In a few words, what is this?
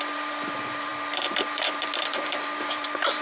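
knife and fork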